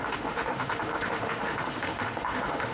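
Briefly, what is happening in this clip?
Small saucepan of sugar and soy-sauce liquid with pieces of fried tofu boiling.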